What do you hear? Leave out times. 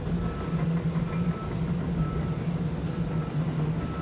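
Steady low hum of an idling car engine under a rush of strong wind.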